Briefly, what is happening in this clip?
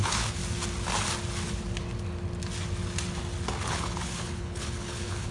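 Bubble wrap and foam packaging sheet rustling and crinkling in irregular bursts as it is pulled open and unwrapped by hand.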